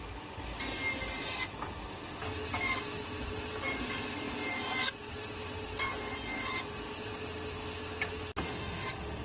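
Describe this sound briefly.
Large band saw running, its blade cutting through wooden boards in a series of passes. The hiss of the cut swells and eases as each board is fed through.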